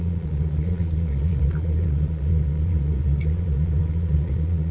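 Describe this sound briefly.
Steady low rumble of a car's engine idling, heard from inside the cabin, with a few faint clicks now and then.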